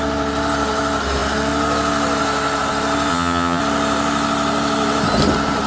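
Rottne forwarder's diesel engine running steadily while the hydraulic crane swings a grapple-load of logs, with a single knock near the end as the logs are set down on the pile.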